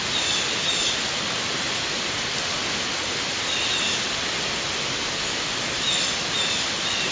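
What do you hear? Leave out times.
Steady rain falling on the leaves of a forest, an even hiss.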